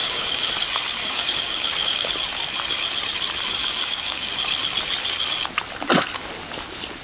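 Spinning reel on a feeder rod being wound steadily, its gears giving a fast high whirr, while a hooked fish, most likely a small bream, is reeled in. The winding stops abruptly a little before six seconds in, followed by a brief splash of water.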